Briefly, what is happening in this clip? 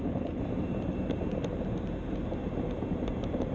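HO scale model trolley running along its track, heard from on board: a steady motor and wheel whir with scattered light clicks from the wheels on the rails.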